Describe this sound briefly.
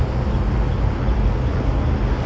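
Steady low engine-like rumble with a constant hum, mixed with outdoor noise.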